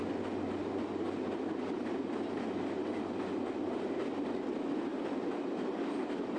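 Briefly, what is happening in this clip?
Freight train of bulk cement tanker wagons rolling past, a loud steady rumble of wheels on rail.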